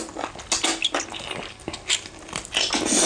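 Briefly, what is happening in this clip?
A person chewing and biting goat meat, fufu and efo riro vegetable soup.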